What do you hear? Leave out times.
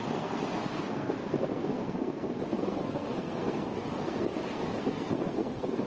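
Sea surf breaking and washing up onto a sandy beach: a steady rush of foaming water that swells a little as each wave comes in.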